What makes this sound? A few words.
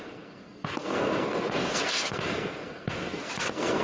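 firework cake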